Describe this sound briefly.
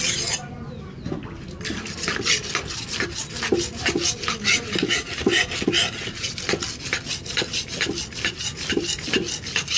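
A steel knife blade forged from a plough disc is rubbed back and forth on a flat sharpening stone in rapid, even scraping strokes.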